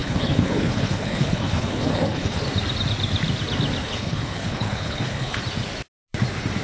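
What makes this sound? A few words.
horse hooves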